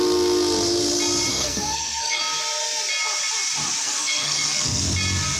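Steam locomotive whistle sounding a steady chord that cuts off about one and a half seconds in, followed by a loud, steady hiss of steam venting from the locomotive.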